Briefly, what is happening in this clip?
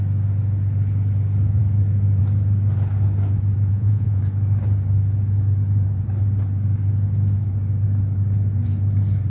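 Insects chirring steadily with a fast, even pulse high in pitch, over a steady low hum.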